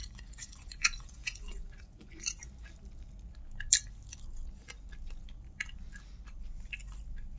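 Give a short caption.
Close-miked chewing of a mouthful of spiced rice and fried egg eaten by hand, with many small wet mouth clicks and smacks scattered throughout.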